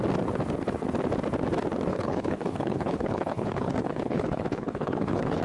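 Wind buffeting the microphone of a camera filmed from a moving car, a dense, gusty rush over the car's road noise.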